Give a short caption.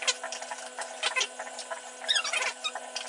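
Plastic Lego bricks clicking and knocking as they are handled, sorted and pressed together, many small sharp clacks at an irregular pace, with a few short high squeaks.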